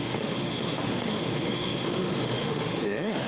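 Electric hand mixer running steadily, its beaters churning a thick ice cream mixture in a plastic bowl, with scattered light ticks.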